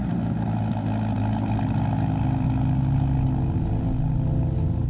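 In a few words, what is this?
car engine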